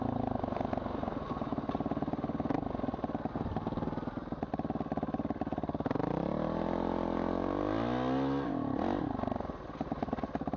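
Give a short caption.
Enduro dirt bike engine, heard close from the bike itself, revving up and down again and again as it rides a dirt trail.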